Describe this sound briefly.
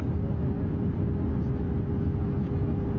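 Steady Airbus A320 cabin noise at a window seat in flight with the flaps extended: a loud, even rumble of engine and airflow with a constant hum running through it.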